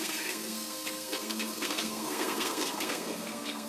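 Toilet flushing: water rushing and swirling down the bowl with scattered splashes, gradually easing off.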